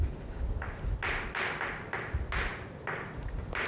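Chalk writing on a blackboard: a handful of faint, short strokes and taps, spaced out with quiet between them.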